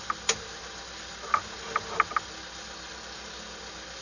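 A steady low engine-like hum, with a handful of short, sharp clicks in the first two and a half seconds.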